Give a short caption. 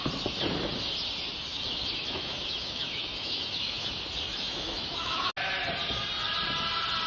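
Sheep and lambs bleating.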